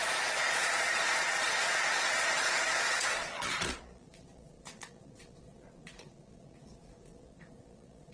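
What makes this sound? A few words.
heat gun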